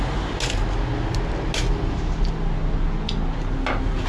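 Light clicks and taps of cups and containers being handled while a drink is made. The clearest come about a half, one and a half and three and a half seconds in, over a steady low hum.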